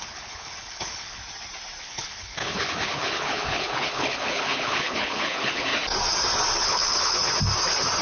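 Soft detailing brush scrubbing foamy cleaner over a steering wheel and then a textured dashboard, a light bristle swish that turns to denser, scratchier scrubbing about a third of the way in. About two-thirds in, a steady hiss joins, with a couple of low thumps near the end.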